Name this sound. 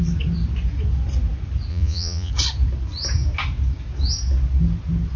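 bird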